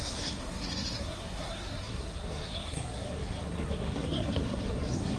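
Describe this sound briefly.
Wild birds calling.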